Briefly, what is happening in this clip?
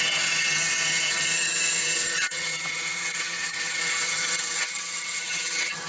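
Bowl gouge hollowing a spinning silver maple burl and epoxy resin bowl blank on a lathe: a steady hissing cut over the hum of the lathe motor, dipping briefly several times as the cut eases off.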